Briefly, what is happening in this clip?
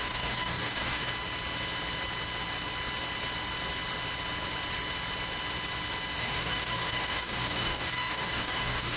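Steady telephone-line static on a conference call: an even hiss with a constant buzzing tone and no voices.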